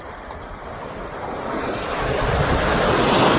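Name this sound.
waves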